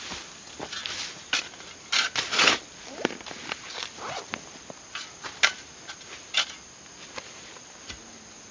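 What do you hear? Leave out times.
Long-handled shovel digging into soil that is half stone: irregular crunching scrapes and knocks of the blade, with a few sharper strikes.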